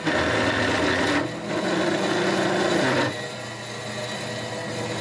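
Old metal-cutting wet saw, a cold saw with a toothed blade and water-and-oil coolant, fed down slowly as its blade cuts through square metal tubing. The loud cutting noise stops about three seconds in, and a quieter steady hum of the running saw follows.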